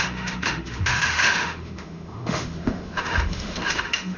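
Handling noise as a work light is carried and moved into place: scattered clicks and knocks with a few short rubbing, scraping sounds, the longest about a second in.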